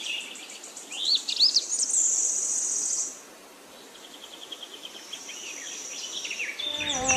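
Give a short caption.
Birds singing and calling: a busy run of varied chirps, whistles and rising and falling trills.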